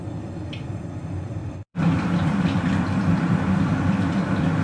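Breaded pork chop deep-frying in hot oil in a pan: a steady sizzle with faint crackles. It cuts out for an instant about two seconds in and comes back louder.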